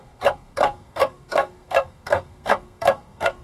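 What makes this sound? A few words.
clock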